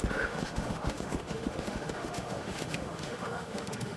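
A horse's hooves beating in a quick run as it sets off, growing fainter.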